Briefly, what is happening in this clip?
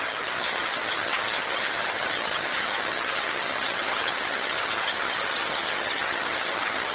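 Steady rain falling, a continuous hiss dotted with many close individual drop hits.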